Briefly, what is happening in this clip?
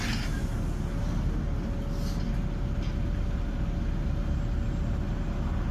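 City bus running, heard from inside the cabin: a steady engine and road rumble with a constant hum.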